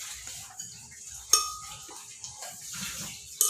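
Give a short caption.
Kitchenware clinking.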